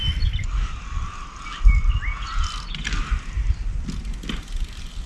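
Wind buffeting the microphone in uneven gusts, with birds chirping and calling in the distance a few times.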